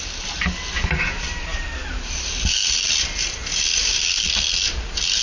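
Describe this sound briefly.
Multi-axle RC rock crawler climbing a slatted wooden ramp: its tires rub and scrape over the wood slats, and its electric drivetrain whirs in many short, irregular bursts as the throttle is worked.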